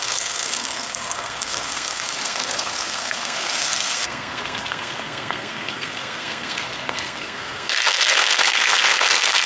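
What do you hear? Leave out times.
Breadcrumb-coated fish fingers deep-frying in hot oil in a large iron kadai: a dense, steady crackling sizzle.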